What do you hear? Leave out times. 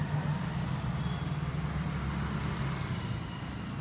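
Motorcycle engine running as it rides past along the street, a steady low engine hum.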